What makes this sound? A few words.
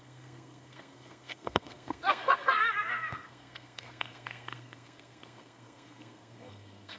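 ball kick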